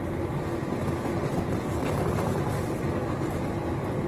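Low steady room hum, with faint rustling and a run of light clicks about halfway through as a laptop is picked up and handled.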